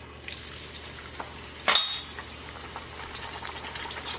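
A raw corn masa tortilla goes into hot oil in a cast-iron skillet: a sudden loud hiss about two seconds in, then a steady crackling sizzle as it fries. The oil is hotter than usual so the masa bubbles and puffs up quickly.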